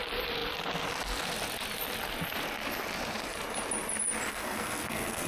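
Bicycles rolling on a gravel trail: steady tyre noise with scattered clicks and rattles.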